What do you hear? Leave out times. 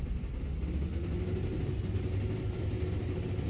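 Heavy diesel earthmoving machinery running steadily with a deep rumble.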